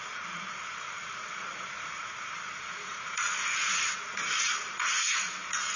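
Metal spatulas scraping across the frosted cold plate of a rolled-ice-cream machine, about four rasping strokes starting about halfway through. Before them only a steady hiss.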